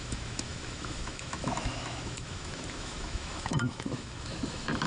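Clicks and knocks of a metal fish lip-grip being clamped onto a snakehead's jaw and handled in a kayak, over steady rain. The loudest is a sharp click with a brief falling squeak a little past halfway, followed by a few quicker clicks near the end.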